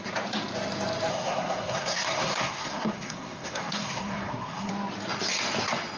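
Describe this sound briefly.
Guangzhou Mingke liquid sachet packing machine clattering, with sharp clacks at irregular intervals over a steady low motor hum.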